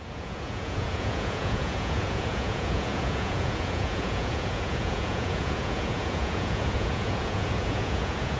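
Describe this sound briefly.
Mountain stream water rushing through a carved rock channel and falling into a plunge pool, a loud, steady hiss.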